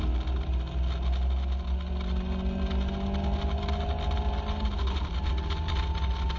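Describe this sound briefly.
Caterham Seven race car's four-cylinder engine at full throttle, heard from the cockpit.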